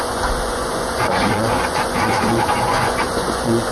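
Room tone with a steady faint electrical-sounding hum, and indistinct voices in the background now and then.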